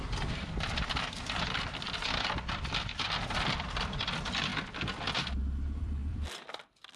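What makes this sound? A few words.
outboard motor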